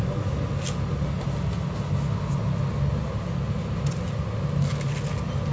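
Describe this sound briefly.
Steady low rumble of a kitchen with corn dogs frying in a deep fryer of hot oil, broken by scattered light clicks and knocks as the sticks, trays and paper boxes are handled.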